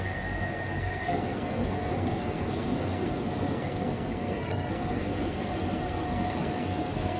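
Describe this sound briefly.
Steady mechanical drone with a low rumble and several held tones.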